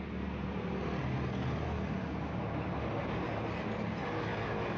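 Traffic noise: a motor vehicle engine running nearby, a steady low hum that grows louder about a second in.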